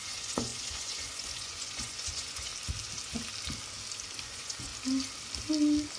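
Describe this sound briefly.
Bacon and onion frying in a pan, a steady sizzle, with a utensil stirring them and clicking against the pan now and then.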